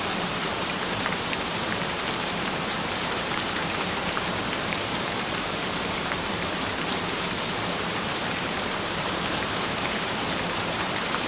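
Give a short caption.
Steady rain falling, an even hiss of many drops with no change in level, and a low steady tone underneath.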